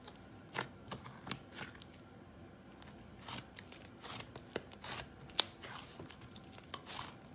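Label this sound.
slime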